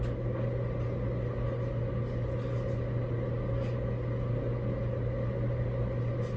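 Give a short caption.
Steady white-noise hum, a constant low drone with a few thin steady tones over it, with faint scattered clicks here and there.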